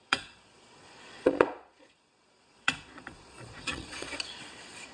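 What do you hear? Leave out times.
Hammer tapping a socket used as a drift to drive a part of an electromagnetic mower-deck PTO clutch further on. Scattered sharp metal taps.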